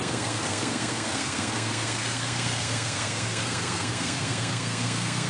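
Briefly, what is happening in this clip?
ATV engines running while the quads drive through water in a concrete tunnel: a steady engine note that shifts in pitch now and then, under a loud constant rush of splashing and spraying water.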